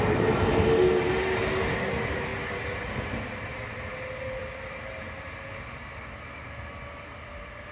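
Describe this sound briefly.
JR Central 313 series 0-subseries electric multiple unit departing: the traction motors give a whine that rises in pitch as the train gathers speed, over the rumble of the cars rolling past.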